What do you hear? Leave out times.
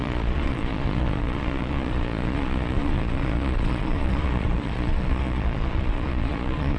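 Steady riding noise from a moving bike: low road and wind rumble under a constant hum.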